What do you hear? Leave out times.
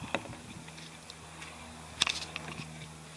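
Scattered light knocks and water drips around a kayak on calm water, over a faint steady low hum.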